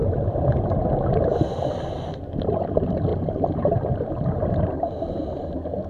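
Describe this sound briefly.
Water sloshing and gurgling in uneven swells.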